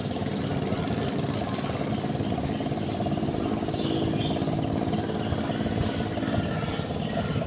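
A steady engine hum runs throughout, with birds chirping over it a few times.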